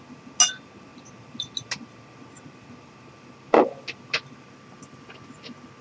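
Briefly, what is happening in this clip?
Light clinks and taps of glassware as a little water is added to a whisky glass and the small water glass is set back down on a desk.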